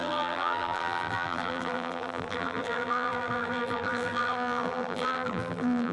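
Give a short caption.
A basketball bouncing on a wooden gym court during play, under a commentator's almost continuous talk.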